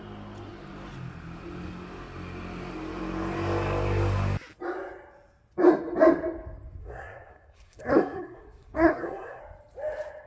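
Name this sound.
dog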